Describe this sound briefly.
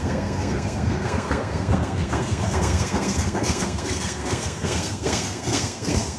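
Freight cars (tank cars, covered hoppers and boxcars) of a local freight train rolling past close by. There is a steady rumble of steel wheels on rail, with rapid clickety-clack as the wheel sets cross the rail joints.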